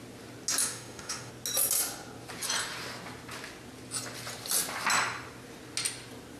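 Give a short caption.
Metal tools and lathe tooling being handled, making about seven irregular metallic clinks and clanks. A faint steady hum runs underneath.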